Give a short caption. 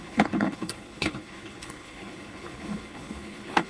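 Hands working open a sealed cardboard mouse box without a cutter.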